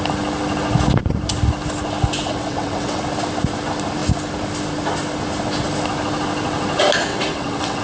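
Clicks and a knock from hands working parts on the cylinder head of a Ford 1.6-litre engine during a compression test, over a steady low hum. There is one louder knock about half a second in, a few sharp clicks after it, and a short hiss near the end.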